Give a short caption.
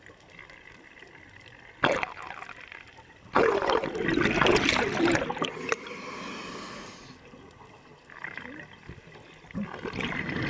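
Scuba diver's regulator breathing underwater.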